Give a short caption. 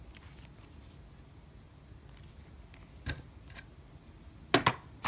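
Handling noises from unboxing: faint rustling of packaging and small clicks as a coiled USB cable and a wall charger are handled and lifted out of the box.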